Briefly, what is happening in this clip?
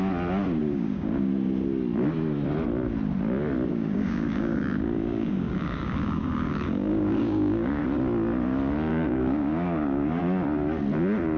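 Motocross bike engine heard from on board, revving up and down over and over as the rider races the lap, its pitch rising on the throttle and falling each time it is rolled off.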